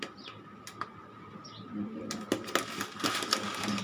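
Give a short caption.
A plastic food pouch crinkling and rustling as it is handled and turned over, in two spells with a few sharp clicks in between, over a steady faint hum.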